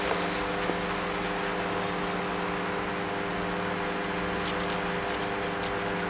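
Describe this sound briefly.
Stick arc welder humming steadily under load, with the arc crackling, as weld spots are built up on a shotgun action's female part to take up its sideways play.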